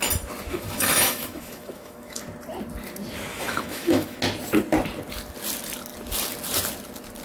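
Eating sounds: disposable plastic gloves crinkling in scattered short bursts, the loudest about a second in. A cluster of soft mouth and handling noises follows around the middle as a soft fried-tofu rice pouch is eaten.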